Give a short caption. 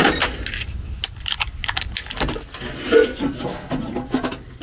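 Hand tools clinking, clicking and scraping on a furnace blower wheel's hub and set screw. The clicks come scattered.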